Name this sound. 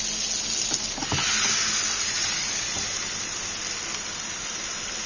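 waffle maker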